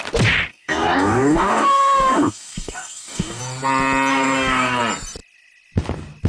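Two long animal calls, cattle mooing: the first falls in pitch and the second is held steady and low. Near the end, sharp footstep clicks come about twice a second.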